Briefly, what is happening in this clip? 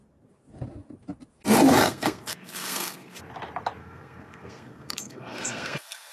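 Scattered clicks, knocks and rubbing from plastic household organisers and a mat being handled.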